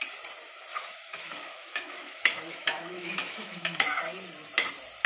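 A spoon stirring vegetables frying in an aluminium pressure cooker, knocking and scraping against the pot about twice a second over a steady sizzle of oil.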